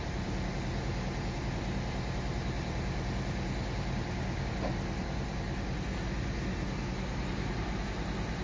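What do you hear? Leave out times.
Wirtgen W1900 cold milling machine's diesel engine running steadily as the discharge conveyor is moved.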